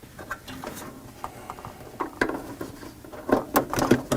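A gloved hand working a plastic refrigerator wire-harness connector: scattered light clicks, taps and rustles, coming faster and louder about three and a half seconds in as the connector is pushed together.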